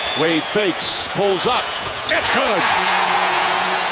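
Live basketball game sound: a steady arena crowd noise under short, pitch-arching calls from a man's voice, with a few sharp on-court sounds from the ball and sneakers.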